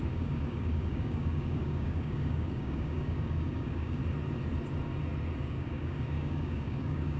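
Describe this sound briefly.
Ship's deck crane running steadily while lowering a load, a constant low motor-and-hydraulic drone heard from inside the crane cab.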